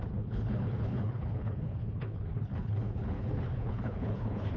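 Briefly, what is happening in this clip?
Steel roller coaster train running along its track: a loud, deep, continuous rumble of the wheels on the steel rails, with rattle and noise rising and falling over it as the train runs through the course.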